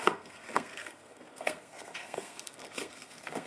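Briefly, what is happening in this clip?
Cardboard laptop box and its inner carton and foam packaging being opened and handled: rustling and scraping of cardboard with irregular sharp knocks and taps.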